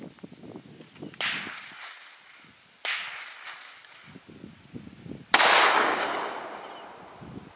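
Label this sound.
revolver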